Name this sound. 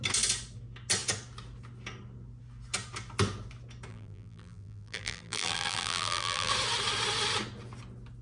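power ratchet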